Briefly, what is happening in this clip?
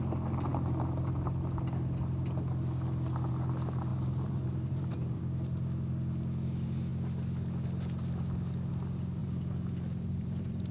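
An engine running at a steady speed, a low hum that slowly grows quieter.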